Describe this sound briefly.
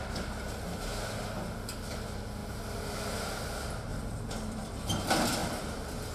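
Long-reach demolition excavator's diesel engine and hydraulics running steadily, with intermittent crunches and knocks as its crusher jaws break concrete wall and sheet metal.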